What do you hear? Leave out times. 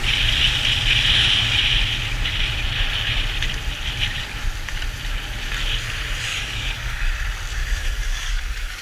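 Wind rushing over the microphone while skiing downhill, with the hiss and scrape of skis on packed snow that comes and goes as the skier turns.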